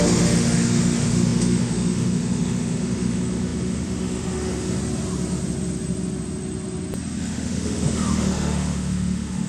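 Motor vehicle engine running steadily, a low hum that eases off a little in the middle and swells again near the end.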